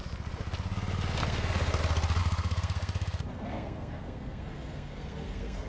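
A motorcycle passing close by, its engine getting louder to a peak about two seconds in, then stopping abruptly a little after three seconds; quieter outdoor background follows.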